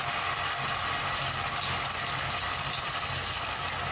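Masala-coated fish frying in hot coconut oil over medium heat: a steady sizzle with fine crackles, over a faint low hum.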